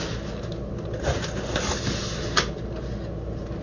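Cardboard shoe box and its paper insert being handled and tilted: rustling and scraping, with one sharp tap about two and a half seconds in.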